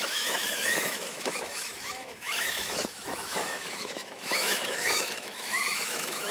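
Two Losi LMT electric R/C monster trucks racing: their brushless motors and gears whine, rising and falling in pitch again and again with the throttle, over the rough scrabble of tyres on dirt.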